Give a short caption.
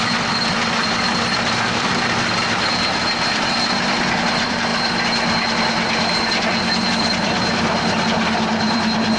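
Union Pacific 844's steam-hauled train rolling by at speed: a continuous rumble of wheels on rail with clickety-clack over the rail joints.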